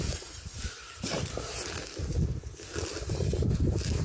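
Digging shovel cutting into grassy sod to dig a plug, with one sharp click a little over a second in, then uneven scraping and rustling of soil and grass as the plug is worked loose.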